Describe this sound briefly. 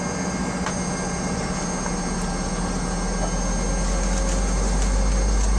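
Cabin noise inside a Boeing 757 on the ground.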